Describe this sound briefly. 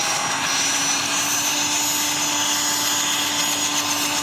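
Mi-8 helicopter's turboshaft engines and main rotor running on the ground: a steady turbine whine over a broad rushing noise.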